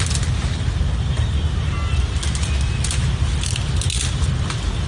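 Outdoor ambience: a steady low rumble, with a few short sharp rustles or clicks and a faint brief chirp about two seconds in.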